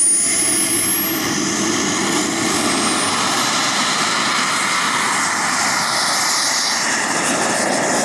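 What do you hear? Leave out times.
Radio-controlled L-39 Albatros model jet's engine running with a steady high whine while it taxis. The whine sinks slightly.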